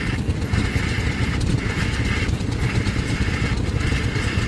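Houston, Stanwood & Gamble steam engine running steadily: a constant low mechanical rumble under a hiss that breaks off briefly about once a second, in time with its slow stroke.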